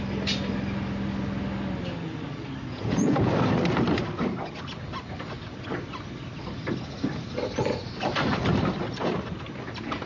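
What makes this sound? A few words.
motor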